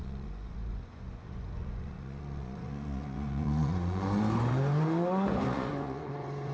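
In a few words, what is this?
car exhaust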